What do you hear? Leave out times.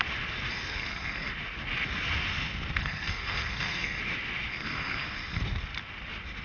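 Strong wind buffeting the microphone of a camera on a sea kayak, with water sloshing and splashing against the hull as it is paddled through choppy water.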